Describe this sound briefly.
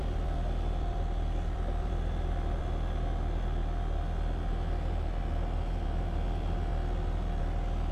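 A small motor or engine running steadily and without a break close by.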